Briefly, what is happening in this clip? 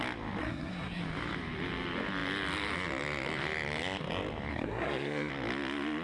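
Motocross dirt bike engine heard close up from the rider's helmet, revving up and dropping back again and again as the rider accelerates out of turns and shifts.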